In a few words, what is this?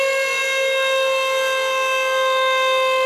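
siren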